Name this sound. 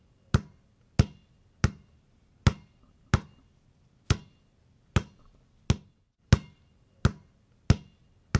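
ball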